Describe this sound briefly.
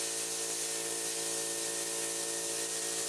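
Harbor Freight Chicago Electric 62204 plasma cutter cutting half-inch plate.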